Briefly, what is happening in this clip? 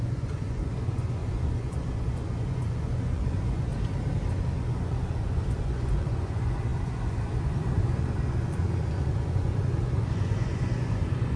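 A semi-truck's diesel engine running steadily and loud, its sound mostly low-pitched, with faint light ticks above it.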